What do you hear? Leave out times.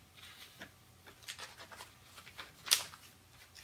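Hands handling a sheet of paper on a plastic LEGO baseplate and frame: scattered light rustles and short sharp taps.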